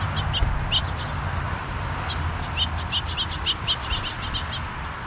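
Small birds giving short, high chirps: a few scattered ones, then a quick run of about three or four a second, over a steady outdoor hiss that comes in abruptly at the start.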